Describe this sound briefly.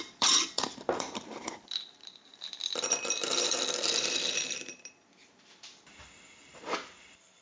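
A jar of peanuts is handled and opened with sharp clicks, and peanuts are poured out with a ringing rattle.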